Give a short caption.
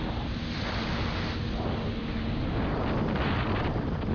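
Motorcycle engine running at cruising speed, its note rising and falling gently, under heavy wind noise on the microphone.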